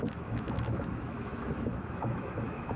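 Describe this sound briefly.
A local train running along the track, heard from inside the carriage.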